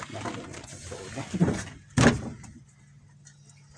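Knocks and thumps from handling catch and gear aboard a small wooden fishing boat: a sharp knock at the start, scuffling, and a louder thump about two seconds in, then only a faint low steady hum.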